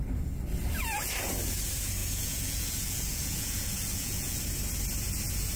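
Air hissing steadily out of an off-road tyre's valve as the tyre is aired down to a lower pressure for off-road driving. The hiss starts about a second in, just after a brief falling squeak.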